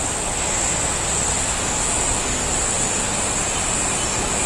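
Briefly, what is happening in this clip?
Steady, high-pitched chorus of insects, crickets by their sound, droning without a break.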